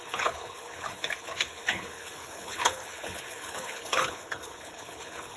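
Wooden spoon stirring a seafood stew in an enamelled pot, with irregular knocks and scrapes of the spoon against the pot and the shellfish, over a steady sizzling hiss from the pot.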